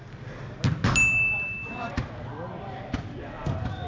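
Soccer ball thuds: a hard strike about a second in, followed by a high steady tone lasting about a second, then a few lighter knocks of the ball on the turf and boards.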